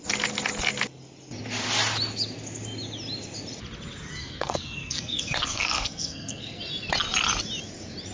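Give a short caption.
Hand work on a miniature brick build: wet cement mortar scraped and spread with a small tool, and tiny bricks set down with light clicks and taps, in several short clips.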